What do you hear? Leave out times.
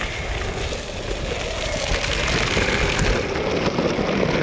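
BajaBoard S2 Atrax electric all-terrain skateboard's pneumatic tyres rolling and skidding over loose dirt and gravel on a steep descent, the rear wheels locking under braking.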